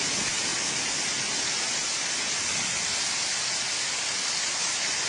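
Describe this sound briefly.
Steady rain from a thunderstorm, an even hiss.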